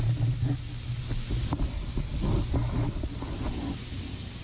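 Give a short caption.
Marinated tuna steaks sizzling on the grate of a hot charcoal grill, a steady hiss over a low rumble.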